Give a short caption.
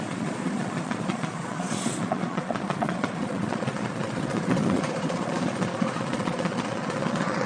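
Steady running noise of a ride behind a miniature 7¼-inch gauge steam locomotive: the rumble and clatter of the wheels on the track.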